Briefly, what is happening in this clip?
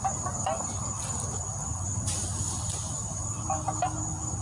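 A steady, high-pitched insect chorus shrilling without a break.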